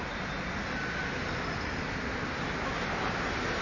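Road traffic noise with a small goods truck's engine running as it drives up close, getting slightly louder near the end.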